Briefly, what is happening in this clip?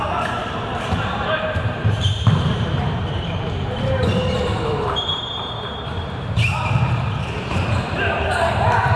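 A handball bouncing on an indoor court amid shouting voices, echoing in a sports hall.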